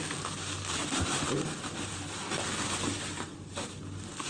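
Shredded paper packing filler and plastic wrapping rustling and crinkling as they are handled and pulled out of a box, with many small irregular crackles. It goes briefly quieter a little after three seconds.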